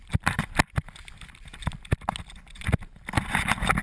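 A GoPro camera in its housing being thrown and caught: wind rushing over its microphone as it tumbles, broken by many rapid, irregular knocks and clatters as it is handled.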